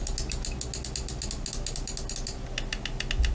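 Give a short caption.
Scroll wheel of a Pwnage StormBreaker magnesium gaming mouse being rolled through its notched steps, giving a rapid train of light, crisp ticks.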